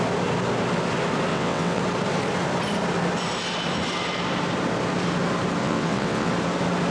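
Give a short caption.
Loud, steady rushing noise with a low, even hum underneath.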